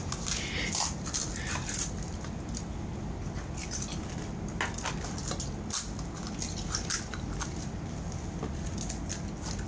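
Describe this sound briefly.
Crisp fuchka (pani puri) shells being cracked open and crunched while eaten in a hurry: scattered sharp cracks and crunches over a steady low hum.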